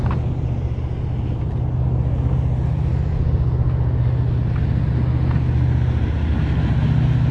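Motorboat engine running under way as the boat passes close by, a steady low drone that grows slightly louder about six seconds in.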